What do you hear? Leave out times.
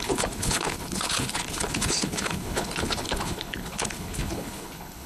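A just-landed speckled trout being handled and unhooked in a kayak: scattered light clicks, taps and drips of water from the fish and rig.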